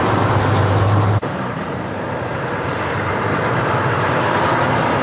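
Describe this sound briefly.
Heavy trucks' diesel engines running as the trucks drive past one after another, the engine pitch rising and falling as they pull away and pass.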